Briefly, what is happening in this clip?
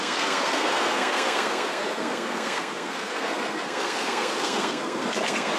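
Sea water rushing and splashing along the hull of a sailboat under way, with wind buffeting the microphone.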